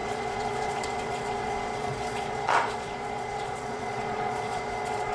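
Carnivore 1-horsepower electric meat grinder running with a steady hum as it pushes ground pork through a stuffing tube into a collagen casing. A single sharp knock about two and a half seconds in.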